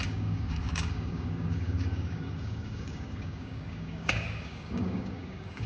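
Large knife cutting a red snapper fillet away from the bones on a wooden chopping block: a few sharp clicks and ticks, the sharpest nearly four and a half seconds in, and a couple of short low thuds near the end, over a low steady rumble.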